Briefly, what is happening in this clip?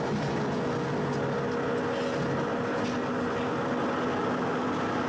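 Fibre shearing machine running steadily, a motor hum with dense mechanical noise over it and a few faint clicks, as it cuts fibrous plant material.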